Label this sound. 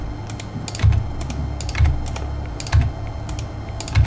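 mouse click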